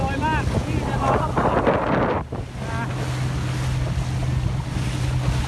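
Boat under way on choppy sea: the engine keeps up a steady low hum beneath the rush of water along the hull and wind buffeting the microphone. A louder rushing surge builds about a second in and cuts off sharply about a second later.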